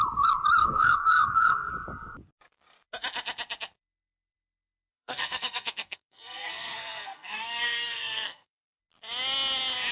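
A bird's warbling trill for about two seconds, then sheep bleating: first two short quavering bursts, then three long drawn-out bleats.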